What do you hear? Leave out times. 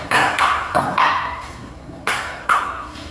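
Table tennis rally.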